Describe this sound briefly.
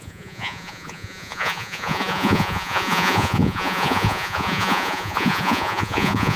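Hands splashing and churning shallow muddy water, groping along the bottom for fish by hand.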